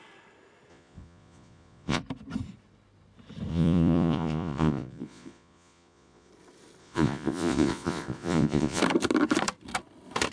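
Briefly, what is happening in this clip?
Irregular bursts of rustling and scraping with sharp clicks, like close handling of objects or clothing.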